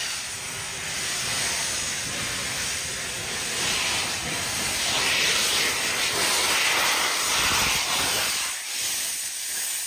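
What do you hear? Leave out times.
LNER A4 steam locomotive 60007 Sir Nigel Gresley blowing off steam at platform level, most likely from its open cylinder drain cocks.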